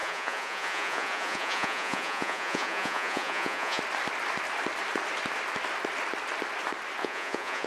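Audience applauding, starting all at once and thinning out near the end. One set of louder claps stands out at a steady beat of about three a second.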